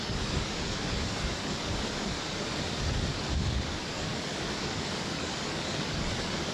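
Steady rushing of the Bambarakanda waterfall, about 360 metres tall, heard as an even, unbroken noise. Two brief low thumps on the microphone, near the start and about halfway.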